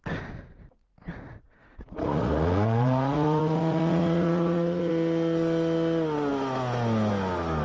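Suzuki RM 250 two-stroke single being kick-started: a few scuffing kicks, then about two seconds in it fires and revs up quickly to a high, steady, buzzing note. About six seconds in the revs sag sharply almost to stalling, after ten months standing with what the owner takes to be dirty fuel.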